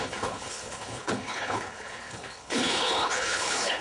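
A person breathing out hard and noisily, straining while trying to lift a weight off the floor: one long strained exhale a little before three seconds in and another starting near the end, after a few faint knocks.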